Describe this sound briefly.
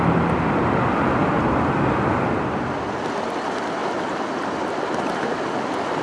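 Steady rush of flowing stream water.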